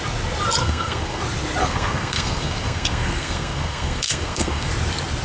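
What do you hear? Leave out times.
Irregular sharp clicks and taps of small plastic and metal parts as a Nikon Coolpix AW110 compact camera is handled and taken apart with tweezers.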